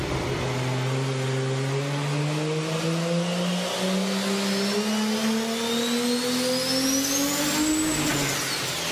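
Modified off-road truck's engine at full throttle on a chassis dynamometer, climbing steadily in pitch through a dyno pull for about eight seconds, with a high whine rising alongside it. Near the end the engine note drops away.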